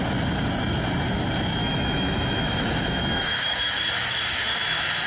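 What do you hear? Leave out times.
Jet dragster's turbine engine running with a steady high whine.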